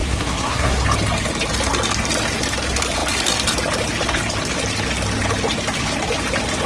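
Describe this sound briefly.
Water trickling steadily into a small garden pond, with a few short knocks.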